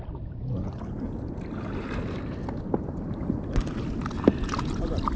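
Wind rumbling on the microphone and water washing around a kayak at sea, with a few small sharp knocks and clicks in the second half.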